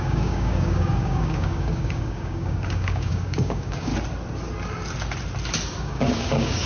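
Light knocks and taps on cardboard as a small monkey pushes and climbs on a flattened cardboard box, the loudest two about six seconds in, over a low steady rumble.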